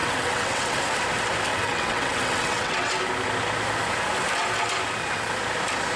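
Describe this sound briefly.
Log truck's diesel engine running steadily, under a constant hiss of road and running noise.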